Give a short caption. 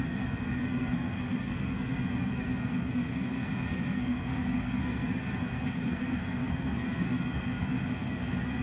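Loaded limestone hopper wagons rolling steadily past on the rails, with the constant drone of the train's TT-class diesel-electric locomotives working at full throttle (notch 8) underneath.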